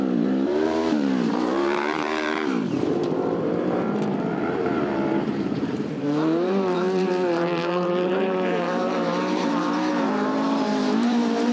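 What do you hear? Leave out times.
Autocross racing engines revving hard on a dirt track.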